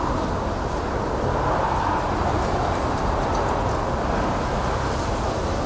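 Steady background room noise with a low hum and no distinct events.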